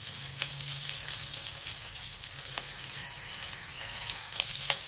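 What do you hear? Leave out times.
Pork belly slices sizzling on a hot ridged grill pan.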